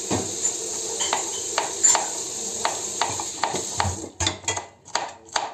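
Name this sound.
knife chopping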